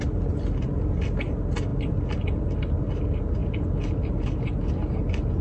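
A person chewing a bite of a breaded chicken biscuit: a run of small crisp clicks and mouth noises over a steady low hum.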